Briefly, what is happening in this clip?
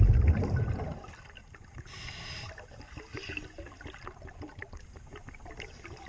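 A diver breathing underwater through a regulator.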